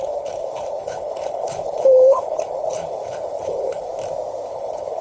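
Venus SW-3B QRP transceiver's receiver audio while its VFO is tuned across the 20 m CW band: steady band hiss through its narrow CW filter, with faint clicks about three a second as the dial turns. About two seconds in, a short CW tone sounds as the dial sweeps past a signal.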